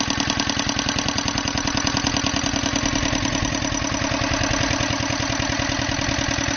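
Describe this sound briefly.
Petter PAZ1 single-cylinder air-cooled diesel engine running steadily on its own, an even rapid diesel beat that holds constant throughout.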